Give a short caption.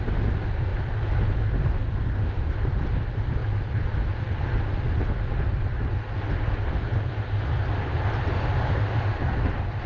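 Wind buffeting the microphone of a bicycle-mounted camera at racing speed: a steady, loud low rumble.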